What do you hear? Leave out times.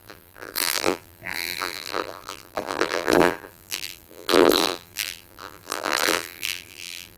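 Clear plastic blister tray from an action-figure box being handled, crinkling and crackling in irregular bursts, with a few sharper snaps.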